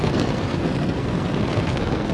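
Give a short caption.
Wind rushing over a helmet-mounted microphone on a moving 1985 Honda CB650SC Nighthawk motorcycle, with the bike's inline-four engine running underneath.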